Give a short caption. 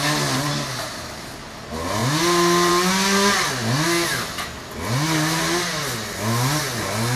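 Two-stroke chainsaw engine revved in a string of short bursts, each rising in pitch, holding briefly and dropping back.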